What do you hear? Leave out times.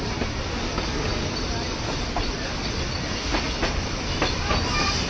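Puffing Billy narrow-gauge steam railway carriages rolling along the track, wheels clicking over the rail joints at irregular intervals over a steady rumble.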